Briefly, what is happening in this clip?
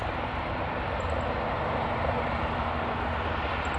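Distant airliner engines running steadily across an airfield: an even rumble and hiss with no change in pitch. Faint high chirps come a few times.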